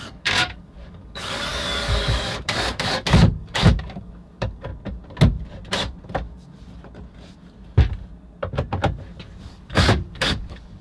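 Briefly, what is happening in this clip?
Cordless drill driving screws into hard pallet wood.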